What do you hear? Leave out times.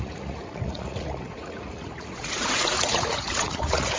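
Water rushing and splashing along the hull of a small heron dinghy as it moves through a light chop.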